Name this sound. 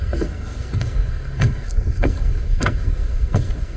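footsteps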